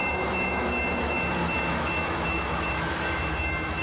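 Diesel locomotive approaching a grade crossing, its engine giving a steady low rumble.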